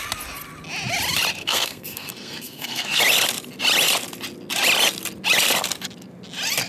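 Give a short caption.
Axial Wraith RC rock racer crawling over sandstone: its electric motor and geared drivetrain whine in short stop-start bursts of throttle, with tyres scraping on the rock.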